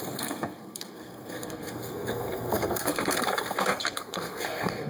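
Rummaging in a kitchen cupboard for cat food: a couple of clicks near the start, then a busy run of clicks, knocks and rustling from about three seconds in.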